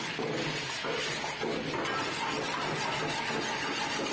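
Long-handled steel ladle scraping and tossing noodles and vegetables around a metal wok as they stir-fry, in quick repeated strokes.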